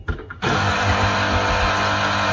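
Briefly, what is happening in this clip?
Electric citrus juicer's motor stops, leaving a few light knocks.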